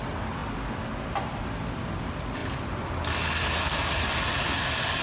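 Hand socket ratchet clicking rapidly for about two and a half seconds, running out a small bracket bolt on the AC compressor hose manifold. Before that come a few separate light tool clicks.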